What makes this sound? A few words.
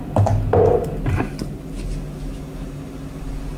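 room tone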